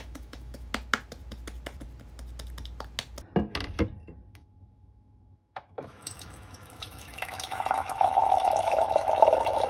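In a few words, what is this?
water tap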